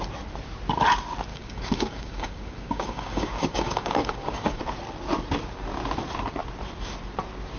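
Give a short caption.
A cardboard box being opened and handled: flaps and packaging scraping and rustling, with many short knocks and taps.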